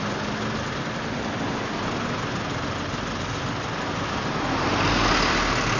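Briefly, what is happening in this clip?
Suzuki RG125Γ's single-cylinder two-stroke engine, breathing through a Sugaya racing expansion chamber, running at low revs as the bike moves off and rides slowly.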